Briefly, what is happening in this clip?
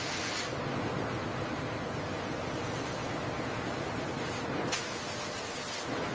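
Steady running noise of factory machinery.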